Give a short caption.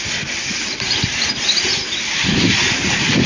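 Wire wool scrubbing a wet painted van roof by hand, a steady scrubbing rub that grinds off paint overspray set into road grime.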